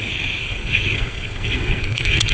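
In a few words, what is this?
skis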